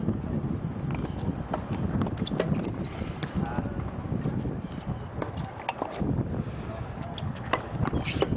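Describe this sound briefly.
Tennis balls struck by rackets in a doubles rally: scattered sharp pops over a steady outdoor background, with indistinct voices mixed in.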